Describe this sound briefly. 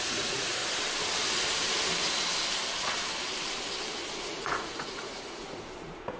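Sliced tofu and scallions stir-frying in a sauce in a wok.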